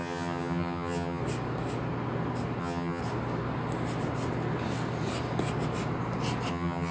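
Pencil scratching on paper in many short, quick strokes as a wheel is sketched, over a steady low hum.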